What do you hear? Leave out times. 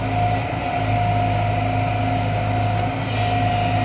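JCB tracked excavator's diesel engine running under working load as the boom and bucket dig through sticky mud, with a high steady whine that comes and goes with each movement.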